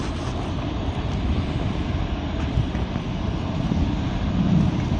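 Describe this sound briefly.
Track recording vehicle EM50 approaching along the line, a steady low rumble that grows slightly louder.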